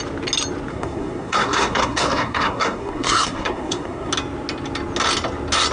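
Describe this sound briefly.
Hand ratchet wrench turning a bolt on the tractor's grill guard.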